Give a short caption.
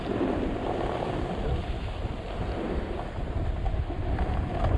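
Snowboard edges scraping and carving over snow and ice, recorded by a GoPro under a foam windscreen.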